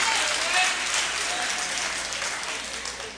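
Congregation applauding in a large hall, the applause dying away toward the end.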